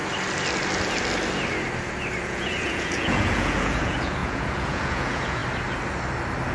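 Outdoor ambience of small birds chirping among the trees, with a low rumble that swells about halfway through and carries on.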